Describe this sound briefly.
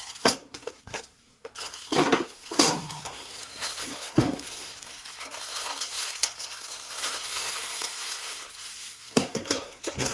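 Cardboard box being unboxed by hand: a string of taps, knocks and scrapes as the box is handled and opened.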